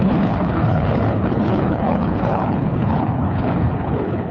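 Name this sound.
jet aircraft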